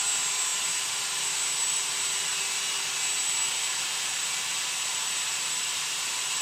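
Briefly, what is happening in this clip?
A motor-driven machine running steadily, with a hiss and a few faint steady whines.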